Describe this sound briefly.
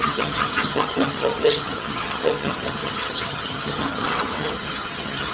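Handheld shower head spraying water steadily onto a dog's wet coat, the spray hissing and splashing without a break.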